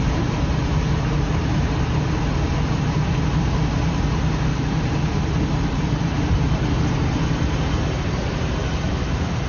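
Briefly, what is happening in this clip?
A vehicle engine idling steadily, a continuous low drone with a faint high whine above it.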